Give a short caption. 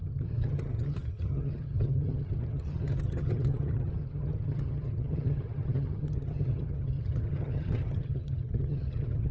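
Wind rushing over a handlebar camera's microphone as a mountain bike is ridden fast along a dry dirt trail, a steady low rumble. Frequent clicks and knocks come from the bike rattling over the rough ground.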